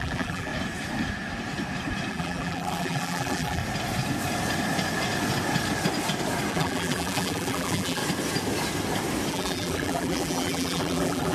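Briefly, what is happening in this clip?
LMS Black Five steam locomotive 44871 and its coaches rolling slowly into a station, wheels clicking over the rail joints.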